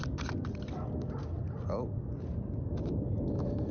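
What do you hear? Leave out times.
A deck of oracle cards shuffled by hand.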